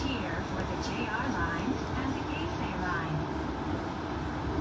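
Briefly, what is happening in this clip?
Nippori-Toneri Liner 330-series rubber-tyred automated guideway train running along its concrete guideway, heard inside the car: a steady rumble of tyres and running gear.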